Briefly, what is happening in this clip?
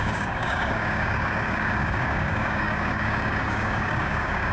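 Heavy diesel engine of a 2000 Peterbilt 379 truck tractor idling steadily.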